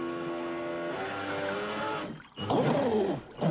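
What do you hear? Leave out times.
The Traxxas M41 RC speedboat's brushless electric motor and propeller whine, with the pitch rising and falling as the throttle changes, over a wash of water noise.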